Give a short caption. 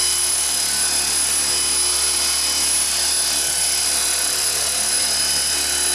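Radio-controlled model helicopter in flight: a steady high-pitched motor whine with the whir of its rotor blades, holding even throughout as it hovers and climbs.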